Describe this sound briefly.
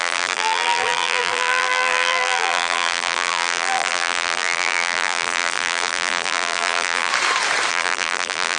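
Audience applauding.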